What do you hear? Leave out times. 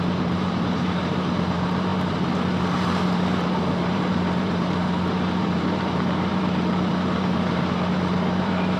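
Class 165 diesel multiple unit heard from inside the carriage while running at steady speed: a constant low diesel drone and hum, with wheel-on-rail noise.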